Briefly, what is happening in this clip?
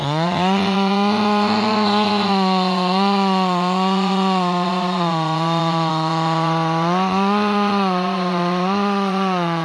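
Two-stroke chainsaw running at high revs.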